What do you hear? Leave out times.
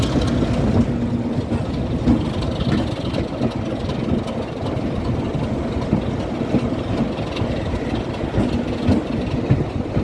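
Class 33 diesel locomotive on the move: the steady rumble of its diesel engine and running gear, with occasional clicks of the wheels over rail joints and points.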